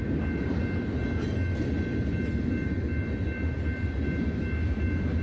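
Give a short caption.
Freight cars of a manifest train rolling past at speed: a steady, heavy rumble of steel wheels on rail, with steady high-pitched tones held above it.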